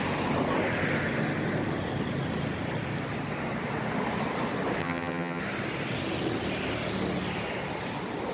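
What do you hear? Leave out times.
Road traffic.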